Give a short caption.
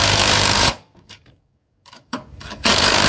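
Cordless impact wrench running in three bursts.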